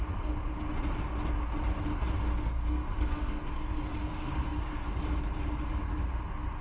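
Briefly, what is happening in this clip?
Motorcycle riding at a steady speed: one steady engine drone under loud, continuous low rumble.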